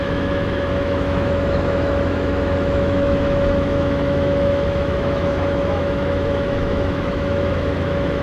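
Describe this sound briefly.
2008 Honda CBR1000RR's inline-four engine running at a steady cruise, its note held at one pitch, under a low rush of wind on the microphone.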